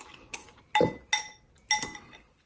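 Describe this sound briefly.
Close-up eating sounds: wet chewing and biting of Korean short rib and instant noodles.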